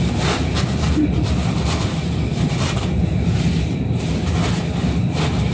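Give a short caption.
Disposable diapers rustling faintly a few times as they are handled and laid flat, over a steady low background hum.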